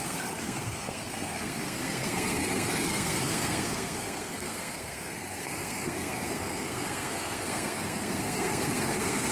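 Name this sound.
ocean waves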